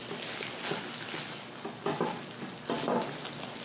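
Thin disposable plastic gloves crinkling and rustling as the gloved hands handle and pick at a small fish: a continuous fine crackle.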